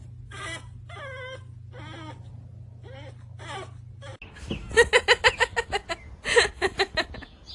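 Pug puppy whimpering: short, high, wavering whines about one a second. About halfway through, a louder rapid run of short pitched sounds, about six a second, takes over.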